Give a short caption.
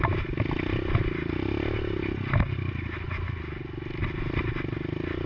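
Kawasaki KLX110 pit bike's small four-stroke single-cylinder engine running under way, its revs rising and falling with the throttle.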